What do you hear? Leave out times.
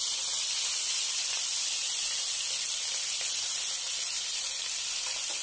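Two whole pomfret sizzling steadily as they shallow-fry in hot mustard oil in a kadai.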